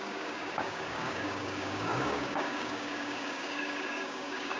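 City street background noise: a steady hiss and hum of traffic, with two sharp clicks about a second and a half and about two seconds in.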